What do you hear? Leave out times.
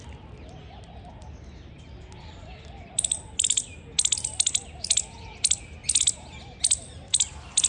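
Birds calling outdoors.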